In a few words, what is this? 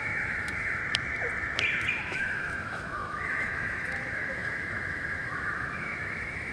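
bird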